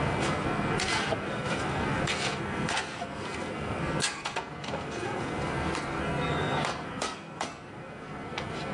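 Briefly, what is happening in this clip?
A large metal spatula scraping and knocking against the sides of a big aluminium cooking pot as a curry is stirred, giving irregular sharp clanks over a steady hiss.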